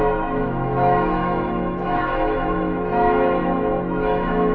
Sound of the Bells of the Jesuit Church recorded in a backyard close by. Recorded with a Sound Devices 702 field recorder and a modified Crown - SASS setup incorporating two Sennheiser mkh 20 microphones.